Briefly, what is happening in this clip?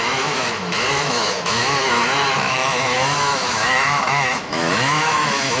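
A 500cc ATV engine running hard on a hillclimb, its pitch rising and falling over and over as the throttle is worked.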